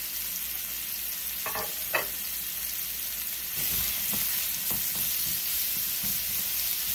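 Sliced mushrooms sizzling in hot oil in a nonstick skillet, with a steady hiss. It grows louder from about four seconds in as they are stirred, with light taps and scrapes of the utensil on the pan. Two short pitched sounds come about two seconds in.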